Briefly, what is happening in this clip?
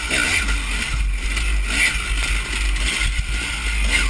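Dirt bike engine revving up and down as the bike is ridden hard along a rough trail, with heavy wind buffeting on the microphone. A few sharp knocks are heard.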